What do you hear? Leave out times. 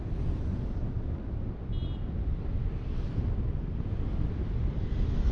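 Wind buffeting the microphone over the steady rumble of a moving vehicle's engine and tyres on the road.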